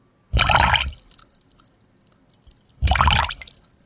Sound effects > Objects / House appliances
Water Pour In Metal Bowl
Water pouring from a plastic watering can into a metal bowl. Recorded with Rode NTG5.
bowl, liquid, pour, pouring, water